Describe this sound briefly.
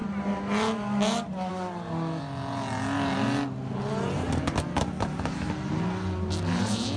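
Engines of several over-1600 cc autocross race cars running hard as they pass close on a dirt track. Their pitch rises and falls as they accelerate, shift and lift through the bend.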